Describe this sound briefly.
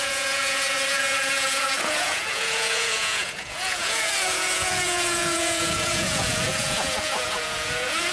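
Electric motors of two FT007 radio-controlled speedboats whining at high pitch as they run on open water, the pitch rising and falling with the throttle.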